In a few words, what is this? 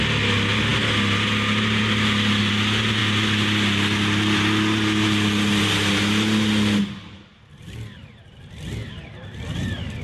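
tractor engine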